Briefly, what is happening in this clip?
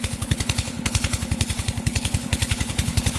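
Small engine running steadily, with a fast, even chugging beat over a steady low hum.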